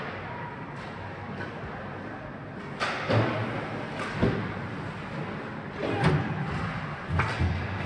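Ice hockey play: about six sharp bangs and thuds of puck, sticks and players against the rink boards and glass, most of them in the second half, over steady rink noise.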